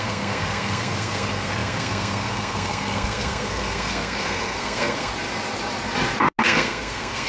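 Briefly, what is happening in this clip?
Floured salmon portions sizzling steadily in a frying pan as they sear.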